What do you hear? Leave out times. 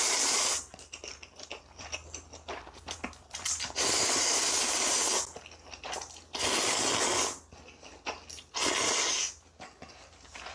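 Close-miked eating of instant ramen: many small clicks of chewing and chopsticks.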